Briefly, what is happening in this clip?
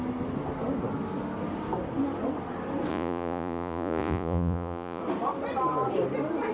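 Indistinct overlapping voices of several people talking, with no clear words.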